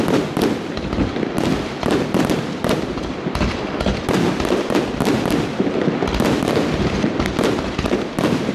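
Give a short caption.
Multibreak aerial firework shells bursting in rapid succession.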